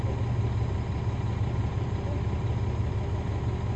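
Caterpillar C13 ACERT diesel engine of a NABI 416 (40-SFW) transit bus running steadily as a low, even drone, heard from inside at the rear of the bus.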